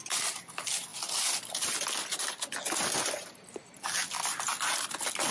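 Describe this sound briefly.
Shrink-wrapped cases of plastic water bottles crinkling, crackling and knocking as they are heaved into a wire shopping cart, in an irregular run of crackles and thuds.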